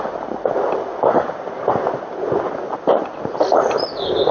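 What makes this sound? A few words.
footsteps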